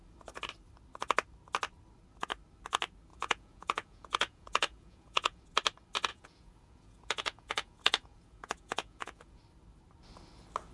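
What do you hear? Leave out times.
Many light, sharp taps of a mallet on a wooden block, driving a crankshaft rear main seal into its bore in the engine block. The taps come in short groups of two to four.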